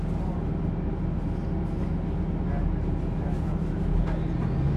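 Orion VII Hybrid transit bus running, heard on board: a steady drive drone and hum, with a whine that rises in pitch near the end.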